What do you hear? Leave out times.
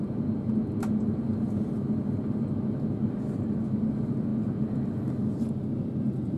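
Airliner cabin noise of an Airbus A350-900 on the ground: a steady rumble with a low hum.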